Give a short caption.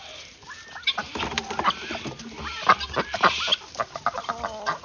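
A mixed poultry flock of guinea fowl, turkeys, ducks and chickens, clucking and calling as it feeds on gravel.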